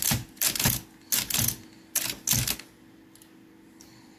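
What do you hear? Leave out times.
Olympia electric typewriter's mechanism.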